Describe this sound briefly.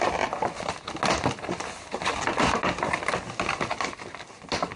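Cardboard doll box and its clear plastic packaging rustling and crinkling as hands work to free the doll, with a few sharp crackles among the rustle.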